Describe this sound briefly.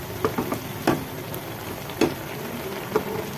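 Battered pakoras deep-frying in hot oil: a steady sizzle with frequent sharp crackles and pops.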